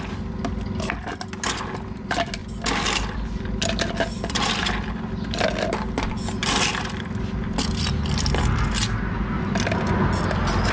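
Clinking and scraping of glasses, ice and utensils as a drink and food are served: many short, sharp clinks over a steady low hum.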